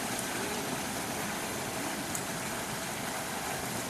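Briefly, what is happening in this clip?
Steady rushing of a waterfall pouring down the rock wall of an elephant enclosure.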